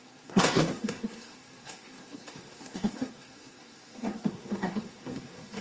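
Chinchillas scuffling in wood-shaving bedding: a burst of scrabbling about half a second in, then scattered rustles and taps.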